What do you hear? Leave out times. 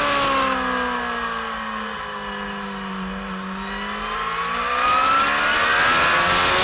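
Motorcycle engine heard from an onboard camera over a constant rush of wind noise.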